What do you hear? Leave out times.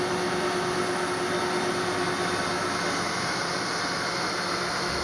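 Newing Hall Pantocut CNC router running as its spindle cutter engraves lettering into Portland stone.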